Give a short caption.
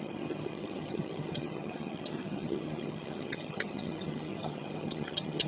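Keys of a Karlax hand-held controller clicking under the fingers.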